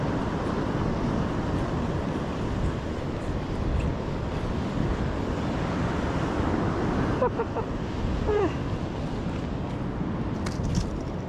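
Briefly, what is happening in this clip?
Steady rush of ocean surf breaking on a beach, with wind on the microphone.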